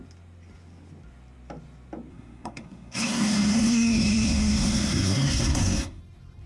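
Cordless drill driving a speed screw into the sheet-metal smoke pipe, running for about three seconds with its whine falling slightly in pitch, then cutting off. A few light handling clicks come before it.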